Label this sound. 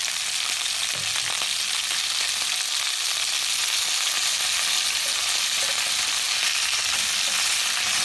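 frying vegetables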